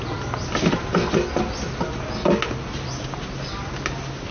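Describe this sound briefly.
Wood fire crackling under a large aluminium soup pot.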